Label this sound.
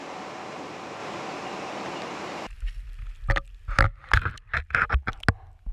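water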